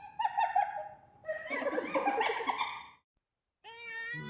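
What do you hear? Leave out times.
Spotted hyenas calling.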